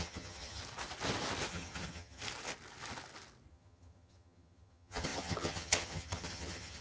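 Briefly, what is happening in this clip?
Plastic bubble wrap being handled and crinkled.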